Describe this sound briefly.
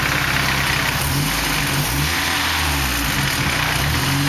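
Turbocharged Nissan KA24 2.4-litre four-cylinder idling steadily on a cold start, with the engine noise the owner tags as a rattle and is still chasing.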